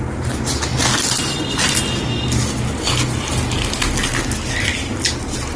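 Puffed, freshly fried luchi being torn by hand, with scattered light crackling and crinkling, then dipped into potato curry and bitten near the end. A steady low hum runs underneath.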